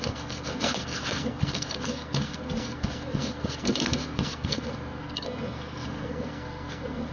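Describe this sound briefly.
A cloth rubs and wipes over the metal chassis of a floppy disk drive in irregular strokes.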